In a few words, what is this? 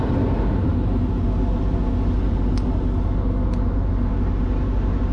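boat engine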